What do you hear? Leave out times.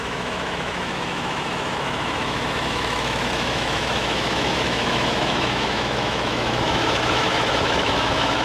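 Diesel semi-truck idling steadily.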